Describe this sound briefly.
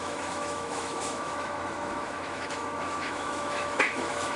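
Ainokaze Toyama Railway 413 series electric train heard from inside a car.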